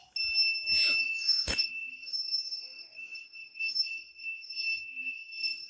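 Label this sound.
buzzer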